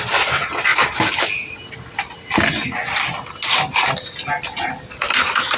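Small boxed toy being handled and turned over in the hands: irregular light clicks, taps and crinkles of its cardboard and plastic packaging.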